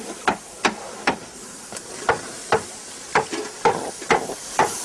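Hammer blows, about two a second, knocking a hot iron tyre down onto a wooden cartwheel as it is shrunk into place. Steam hisses steadily underneath where water meets the hot iron.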